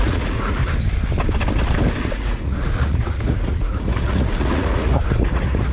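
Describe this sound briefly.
Wind buffeting the action camera's microphone while descending on a mountain bike, with the tyres rolling over the dirt trail and the bike knocking and rattling over bumps.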